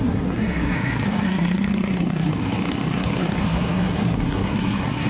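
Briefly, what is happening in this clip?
Racing go-kart engines at full race pace, heard from on board a kart.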